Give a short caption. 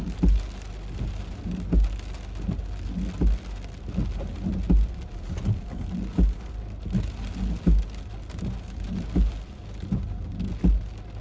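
Heavy rain falling steadily.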